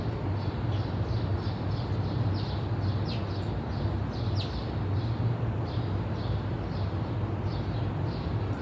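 A small bird chirping over and over, about three short high chirps a second, with a couple of downward-sliding calls in the middle. Beneath it run a steady low hum and a background hiss.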